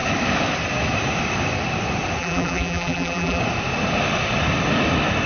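Steady rush of the Misol-Ha waterfall, a tall single plume that is carrying little water in the dry season, falling into its pool. A steady high tone sits over it.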